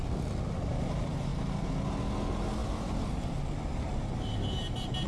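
Sport motorcycle engine running at a steady cruise, at about 50 km/h, with wind rush and surrounding city traffic. A high-pitched vehicle horn beeps a few times near the end.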